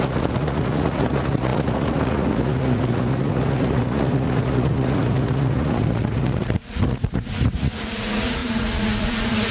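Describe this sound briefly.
FPV drone's electric motors and propellers humming steadily, heard from the onboard camera with wind on the microphone.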